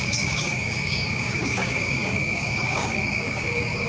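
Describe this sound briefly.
Crickets trilling in one continuous high, steady tone, with scattered short chirps above it, over a low steady rumble.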